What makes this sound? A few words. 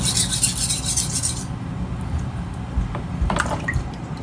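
knife sharpening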